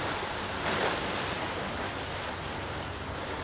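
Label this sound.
waves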